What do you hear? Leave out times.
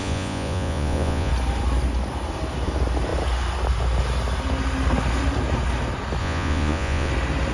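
Kobelco crawler excavator's diesel engine running steadily under load as it digs and swings its arm, a low rumble.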